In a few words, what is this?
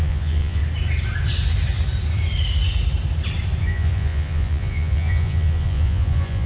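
ambience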